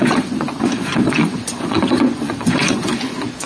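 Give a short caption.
Miele Softtronic toy washing machine running a wash: its small motor turns the drum with a steady low hum while water sloshes and the cloth tumbles, with irregular clicks and knocks from the drum.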